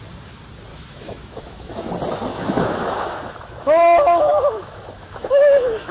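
Two loud wordless yells from a man fleeing, the first about three and a half seconds in and the second shorter near the end, after a rush of noise that builds for about a second and a half.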